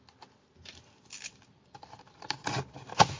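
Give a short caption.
A tape-sealed cardboard shipping box being handled and opened with gloved hands.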